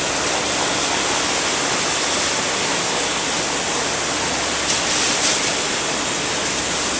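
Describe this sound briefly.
Steady rushing noise of fire-fighting water streams and running fire-apparatus engines and pumps.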